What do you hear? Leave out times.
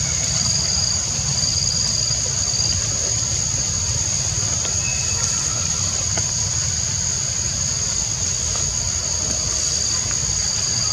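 Insects shrilling steadily in the surrounding vegetation: one high, unbroken note, with a slightly lower note that comes and goes in short phrases. Under it runs a low, steady rumble.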